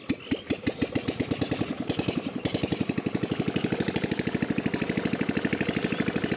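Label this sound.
engine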